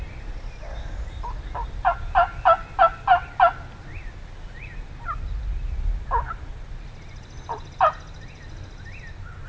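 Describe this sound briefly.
Wild turkey gobbling.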